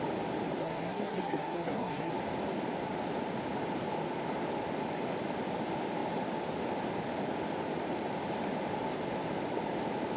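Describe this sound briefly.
Water of the Mastallone, a mountain river, running in a steady, unbroken rush that does not change.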